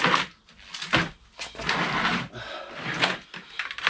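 Cast iron brake discs being handled and stacked together: a series of clunks and scrapes, with a longer scrape near the end.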